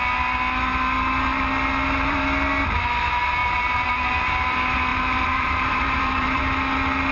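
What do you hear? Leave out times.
Aussie Racing Car's Yamaha 1.3-litre four-cylinder engine at race speed, heard from inside the car.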